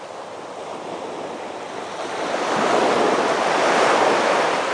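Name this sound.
ocean waves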